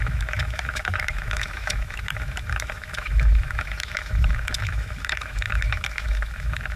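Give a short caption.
Kayak paddling in rain: the paddle blades splash through the water stroke after stroke while drops tick sharply against the camera housing and gusts buffet the microphone.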